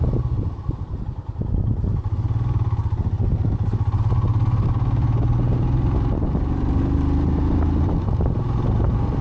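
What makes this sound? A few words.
motorcycle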